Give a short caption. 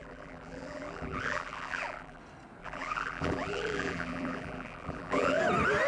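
Radio-controlled monster truck's motor whining in repeated throttle bursts, its pitch rising and falling as it accelerates and lets off, over the hiss of tyres churning dirt.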